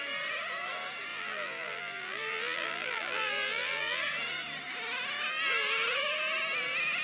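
High-pitched whine of 1/10-scale nitro touring cars' small glow engines racing, several engines overlapping, each rising and falling in pitch as the cars accelerate and brake through the corners.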